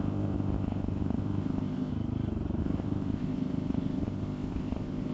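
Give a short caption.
Honda CT125 motorcycle's single-cylinder four-stroke engine running steadily at an even, moderate pace while riding a dirt trail.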